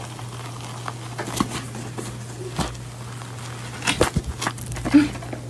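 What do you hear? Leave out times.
Crust of a chocolate lava cake tearing as hands pull it apart: soft crackling and a few sharp crackles, over a steady low hum.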